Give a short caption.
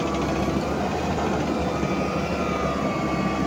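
Aggregate spreader running steadily, its engine and auger giving a constant machine drone with a whine that wavers slightly in pitch.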